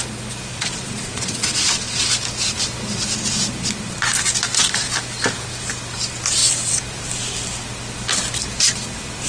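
Strips of patterned scrapbook paper being picked up, slid and laid onto a paper layout: scattered soft rustles and light scrapes of paper on paper, with a few louder brushes about four seconds in and again near the end.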